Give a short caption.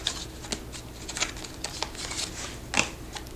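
A deck of oracle cards being shuffled by hand.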